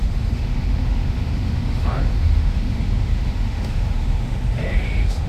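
Steady low rumble inside the cab of a running 2019 Ford Ranger, its engine and road noise heard from the interior.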